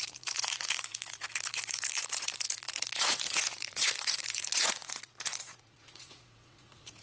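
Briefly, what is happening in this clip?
Foil trading-card booster pack being handled and torn open.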